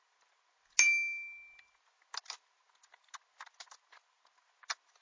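A clothes hanger clinks once with a short metallic ring about a second in, then light clicks of hangers and rustling of clothes being handled.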